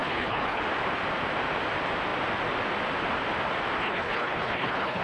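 Steady, even rushing hiss that holds level throughout, with no calls or distinct events in it.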